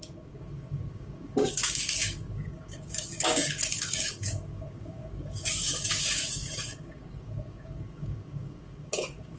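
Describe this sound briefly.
A metal pot of instant noodle soup boiling on a gas stove: steady bubbling.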